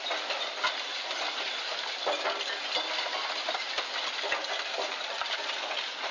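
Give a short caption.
Zato Blue Devil twin-shaft shear shredder tearing up scrap steel: a continuous loud clanking and grinding of metal being sheared, full of sharp metallic clinks.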